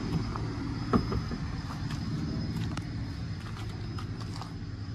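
Truck engine idling steadily with a low hum, with a single knock about a second in and a few faint ticks.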